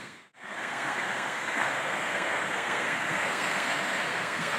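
Small jungle waterfall rushing steadily, an even hiss of falling water. The sound drops out briefly about half a second in, then the rush comes back.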